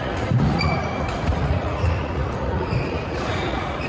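Badminton play on a court mat: sharp thumps of footwork and racket strikes on the shuttlecock, with a short high squeak just under a second in, over a murmur of voices.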